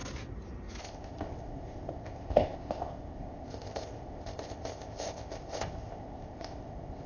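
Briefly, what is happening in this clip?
Kitchen knife scraping the skin off a loofah, a soft repeated rasping, with a few sharp knocks.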